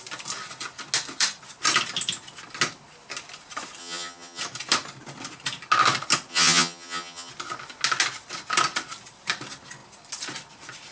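Irregular clicks and taps of a laptop motherboard being handled and pressed down into the ASUS K555L's plastic base, loudest about six to seven seconds in.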